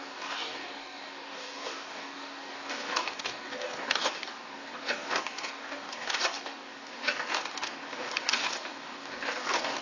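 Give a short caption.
Pot filling and sealing machine on a dairy production line running.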